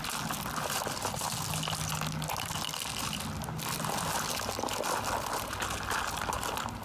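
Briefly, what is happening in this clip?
Hands stirring and scooping through a heap of plastic dice, small plastic toys, foil-wrapped chocolates and folded paper stars: a dense, continuous clattering of plastic pieces with crinkling of foil.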